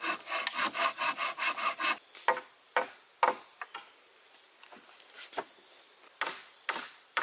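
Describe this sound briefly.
Hand saw cutting wood in quick, even strokes.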